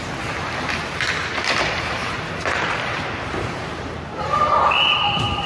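Ice hockey game in an ice hall: a few sharp knocks of stick and puck over the hall's steady background noise, then a raised voice and a long high steady tone near the end.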